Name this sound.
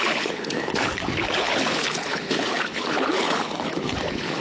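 water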